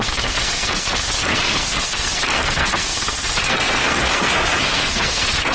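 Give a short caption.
Loud, harsh crackling noise that runs continuously, dense with rapid snaps.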